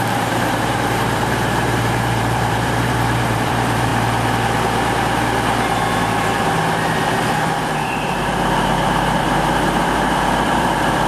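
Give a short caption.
CrossCountry Voyager diesel multiple unit running in along the platform and drawing to a stand, its underfloor diesel engines running with a steady low hum.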